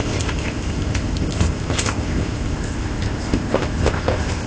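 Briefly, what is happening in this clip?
Biting and chewing of soft, chewy strawberry mochi, with sharp, sticky mouth clicks scattered irregularly over a steady low hum.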